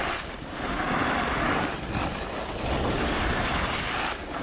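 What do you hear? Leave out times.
Skis sliding and scraping over packed snow at speed.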